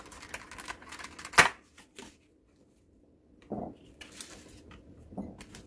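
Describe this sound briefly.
Short knocks and rustles of fruit and a plastic blueberry clamshell being handled on a counter, with blueberries tipped into a glass bowl.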